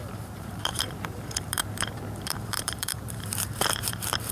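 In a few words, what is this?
clicks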